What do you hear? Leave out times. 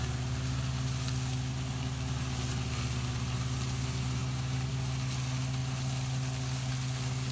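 Engines of a walnut harvester and a self-propelled bank-out cart running at a constant speed, a deep, even hum with no revving, while the harvest is unloaded from harvester to cart.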